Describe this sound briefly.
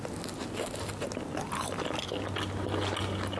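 Close-miked eating sounds: chewing cheese-topped spicy instant noodles and biting into a skewered fish stick, with many small crunchy clicks.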